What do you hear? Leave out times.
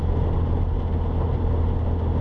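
T-10M light aircraft's piston engine and propeller running steadily, heard from inside the cockpit as the plane rolls across grass.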